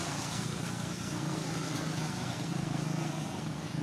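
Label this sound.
traffic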